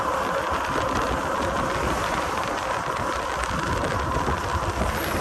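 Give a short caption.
Steady rush of wind and road noise from a lorry driving at highway speed, heard with the microphone held outside the cab window.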